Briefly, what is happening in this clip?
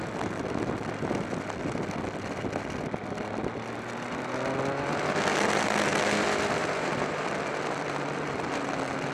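Motorcycle engine heard from the riding bike with steady wind rush. It eases off early on.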